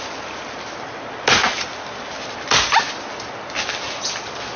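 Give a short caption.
Machete blade chopping into the fibrous base of a palm trunk.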